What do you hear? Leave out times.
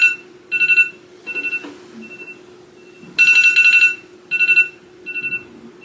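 Phone alarm ringing.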